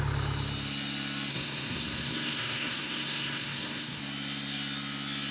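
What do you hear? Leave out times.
Engine idling.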